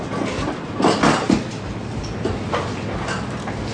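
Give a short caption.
Hands working a seafood boil at the table: irregular short cracks, clicks and knocks of crab shells, dishes and utensils.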